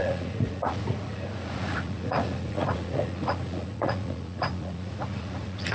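Irregular short, sharp clicks and taps, about a dozen, over a steady low hum.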